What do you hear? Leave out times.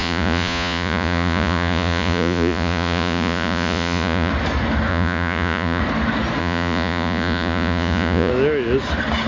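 A long freight train rolling across a steel railway bridge: a steady rumble of locomotives and wagons with a constant low engine drone.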